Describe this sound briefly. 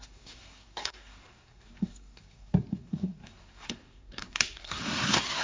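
Knocks and clunks as a washing-machine motor is handled on a tabletop.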